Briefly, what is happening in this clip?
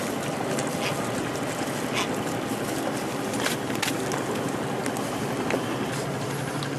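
Steady seaside background noise, wind and water, with a few sharp clicks.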